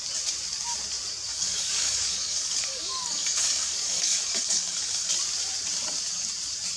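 Forest ambience: a steady high-pitched hiss with a few faint, short bird chirps, and one sharp click about halfway through.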